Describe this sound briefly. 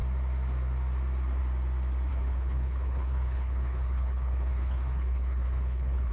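Tractor diesel engine running at a steady speed, heard from inside the cab with a constant low drone and the rattle of the cab.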